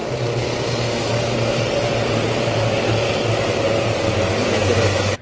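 Racing kart engines, 125cc two-strokes, running steadily as the field circulates at reduced pace before a restart. The sound cuts off suddenly near the end.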